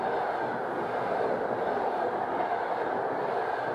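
Passenger coaches of a train passing close by at speed: a loud, steady rush of wheels on rail with no pauses.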